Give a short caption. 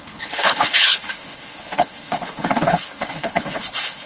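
Hand scraper cutting into the base of a 7x12 mini-lathe's headstock casting.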